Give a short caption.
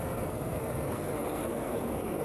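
Boeing 747 jet airliner passing overhead, its four jet engines giving a steady, loud rushing noise.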